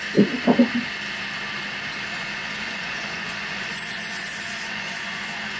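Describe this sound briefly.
Electric motor of a small wood lathe running with a steady hum.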